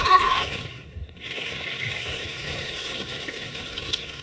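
Small electric RC off-road trucks driving over gravel and dry leaves: a steady gritty, rattling hiss of motors, gears and tyres on loose ground, with a short dropout about a second in.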